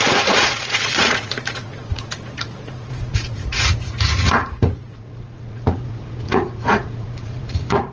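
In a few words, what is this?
knife chopping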